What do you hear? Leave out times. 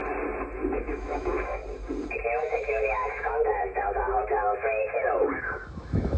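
HF amateur radio receiver audio on single sideband: voices of distant stations over band noise, narrow and thin with nothing above the voice band.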